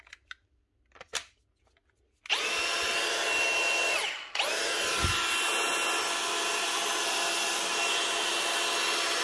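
Milwaukee M18 brushless angle grinder, its failed bottom rotor bearing replaced with a new 605 bearing, running free without a disc with a steady high whine. It runs for about two seconds, starts to spin down, and is run up again for about five seconds before switching off.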